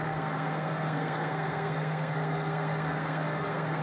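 Metal lathe running steadily with a strong, even hum, its tool cutting the spinning threaded end of a steel bar.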